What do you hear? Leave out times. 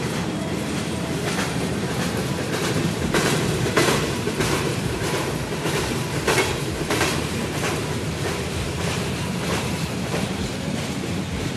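Freight train's cars rolling past close by.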